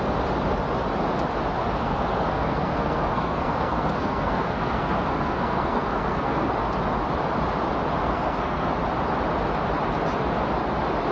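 Recorded windstorm: a steady, even rush of wind noise with no gusts or breaks.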